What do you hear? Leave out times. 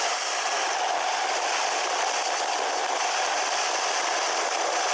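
Steady loud rushing noise of a bicycle ride picked up by a bike-mounted GoPro camera: wind and road vibration, with a constant mid-pitched hum under the hiss.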